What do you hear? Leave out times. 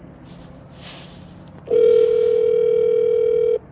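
Telephone ringback tone heard over a phone's speaker.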